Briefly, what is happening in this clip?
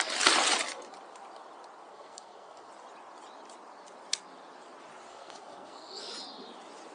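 Rustling of a plastic bag and a bundle of bare-root strawberry plants being handled.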